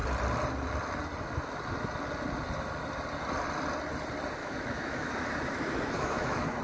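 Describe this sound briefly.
John Deere 8760 articulated tractor's six-cylinder diesel engine running steadily as the tractor drives past and away.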